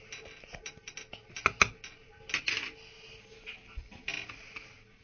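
Metal kitchenware clinking: a spoon and small bowls tapping against a stainless steel mixing bowl and steel tray, a few scattered clinks with the sharpest pair a little under one and a half seconds in.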